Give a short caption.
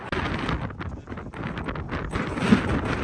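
Wind blowing across the microphone over the steady wash of sea surf breaking on rocks below.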